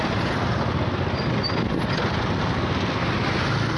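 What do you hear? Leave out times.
Road traffic noise: vehicle engines and tyres on the road.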